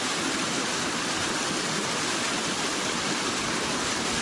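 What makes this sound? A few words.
floodwater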